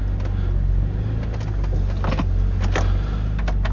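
BMW 125i E82 coupé's 3.0-litre naturally aspirated straight-six (N52B30) running low and steady as the car creeps forward at low speed, with a few light clicks.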